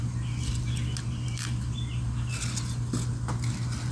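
Small scissors snipping through spinach leaf stems: a handful of faint, sharp snips at uneven intervals.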